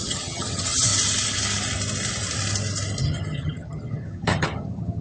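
Risotto rice sizzling in a hot pot as liquid is added. The hiss is loudest about a second in and dies down after about three seconds. A single knock comes near the end.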